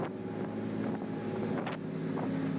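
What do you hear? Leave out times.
Three John Deere inline six-cylinder diesel engines of a fishing boat running steadily under way with an even, deep hum. The rush of the churning wake and wind buffeting the microphone lie over it.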